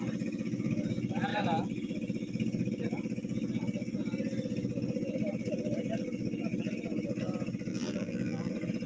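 An engine running steadily with a fast, even pulse, under faint crowd voices.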